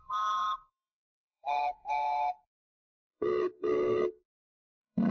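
Train whistle tooting in short-long pairs, four times, each pair lower in pitch than the last, so that the high whistle ends as a deep horn-like blast.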